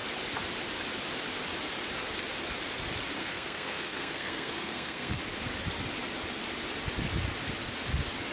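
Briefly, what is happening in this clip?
Water pouring from a pipe outlet into a fish tank, a steady splashing rush.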